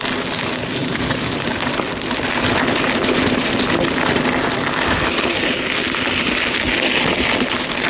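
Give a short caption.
Mountain bike rolling over a rough, wet dirt track: a steady crackle and hiss from the tyres, with frequent small clicks and rattles.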